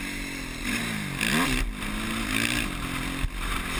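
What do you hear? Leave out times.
Quad (ATV) engine revving up and falling off again and again as it is ridden hard over a dirt track, with rushing wind noise on a helmet-mounted camera and knocks as the machine hits bumps.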